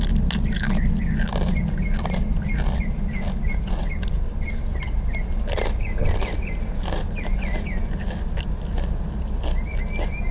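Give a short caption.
Close-up crunching and chewing of sea salt potato chips.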